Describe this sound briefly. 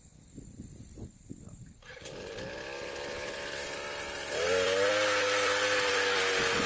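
Petrol brush cutter fitted with a cultivator attachment.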